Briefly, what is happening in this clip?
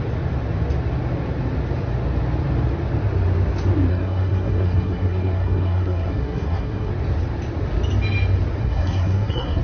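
Mercedes-Benz O530 Citaro single-decker bus heard from inside the cabin, its diesel engine and drivetrain running with road noise as it drives. The engine note swells and eases in stretches as the bus pulls away and gathers speed.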